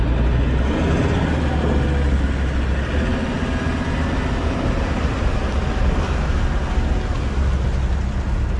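Pickup truck engine running, a steady low rumble.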